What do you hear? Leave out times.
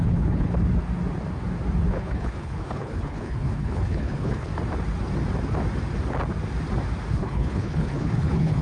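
1965 Pontiac Bonneville's V8 engine accelerating.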